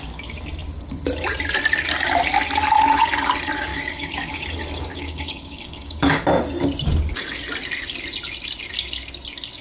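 Thin streams of water from a Kelvin water dropper trickling and splashing into stainless-steel bowls. A tone rises between about a half and three seconds in, and there is a brief knock about six seconds in.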